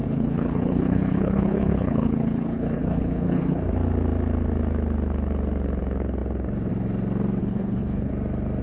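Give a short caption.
Honda Africa Twin 1100 DCT's parallel-twin engine running under way, its note stepping up and down several times as the dual-clutch gearbox changes gear.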